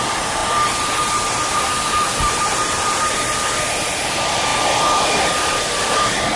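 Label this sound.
hot-air blower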